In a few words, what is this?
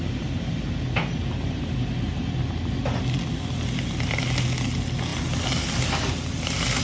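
sizzling oil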